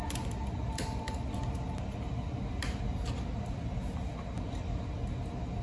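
A few faint, scattered clicks and light taps from hands handling wires and screw terminals on an electrical wiring board, over a low steady hum.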